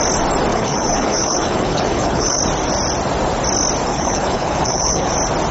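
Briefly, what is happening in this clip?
Insects chirping.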